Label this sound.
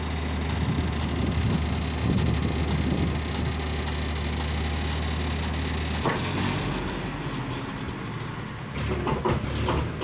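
tractor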